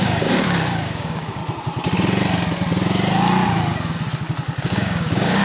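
Alpha-type horizontal single-cylinder four-stroke moped engine running at idle on the stand, a steady rapid pulse, with a clunk as the gearbox is clicked into gear and a slight rise in engine note partway through.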